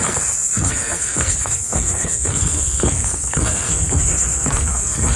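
Footsteps on a wooden boardwalk, steady steps about two a second, over a continuous high-pitched buzz of insects from the surrounding marsh.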